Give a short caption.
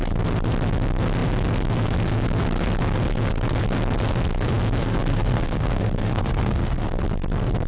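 Porsche 968's four-cylinder engine running steadily under race load. It is loud and continuous, driving the recording to its limit.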